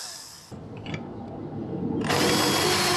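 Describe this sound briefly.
Cordless drill with a small abrasive attachment grinding the cast-iron body and handle of a Darex No. 8 cabinet scraper plane to strip rust and old finish.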